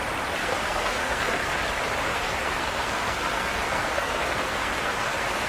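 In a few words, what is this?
running water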